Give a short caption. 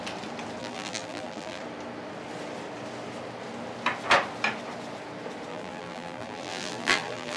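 Cooking utensils tapping, knocking and scraping on a jianbing griddle, in scattered clusters of sharp clatters.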